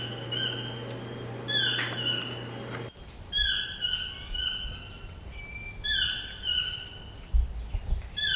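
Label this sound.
bird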